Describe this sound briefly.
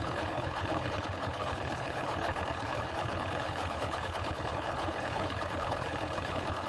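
Outboard motor on a small aluminium fishing boat idling steadily.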